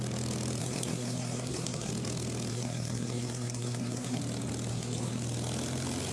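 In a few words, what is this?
aircraft engine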